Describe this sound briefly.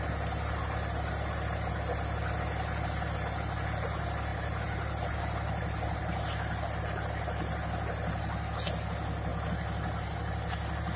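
John Deere tractor's diesel engine running steadily as it pulls a mounted cultivator and spray pump, slowly getting quieter as it moves away.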